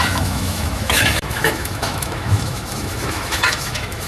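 Metal cooking pots and utensils clinking and scraping now and then, over a steady low background.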